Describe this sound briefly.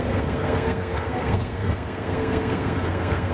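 Interior noise of a Volvo double-decker bus under way at road speed: a steady engine and driveline drone with road and tyre noise, and a steady humming tone over it, as heard inside the passenger cabin.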